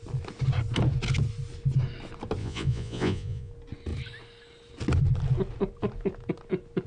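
Cardboard lens box being handled and opened by hand: sharp knocks and taps on the cardboard with scraping and rustling between, and a busier patch of low thuds and rapid clicks about five seconds in.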